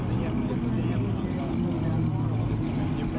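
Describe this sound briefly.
Engines of vintage cars running at low speed as they move slowly past, a steady low drone, with people talking in the background.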